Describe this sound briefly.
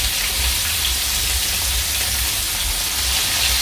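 Flour-battered tilapia pieces sizzling steadily as they shallow-fry in hot oil in a frying pan.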